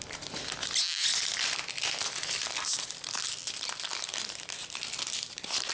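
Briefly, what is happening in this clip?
Foil Magic: The Gathering booster-pack wrapper being torn open and crinkled by hand.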